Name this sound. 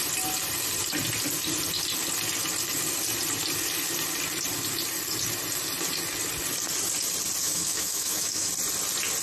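water tap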